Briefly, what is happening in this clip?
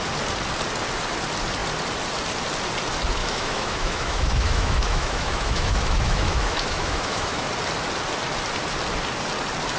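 Heavy rain falling steadily onto flooded ground and standing water, a dense even hiss of drops.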